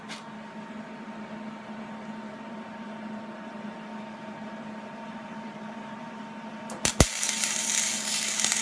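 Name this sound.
welder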